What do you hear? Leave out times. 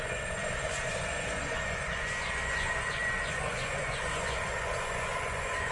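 A motor running steadily, a continuous even drone with a faint high whine.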